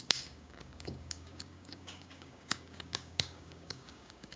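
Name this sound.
wire connector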